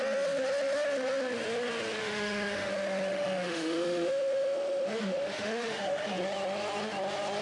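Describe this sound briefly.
Yamaha sport motorcycle doing a burnout: the engine is held at high revs, its pitch wavering up and down, while the spinning rear tyre scrubs on the asphalt.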